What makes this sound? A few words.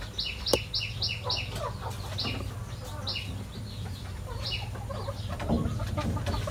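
chicken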